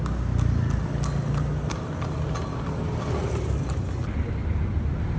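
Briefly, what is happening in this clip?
Street traffic noise.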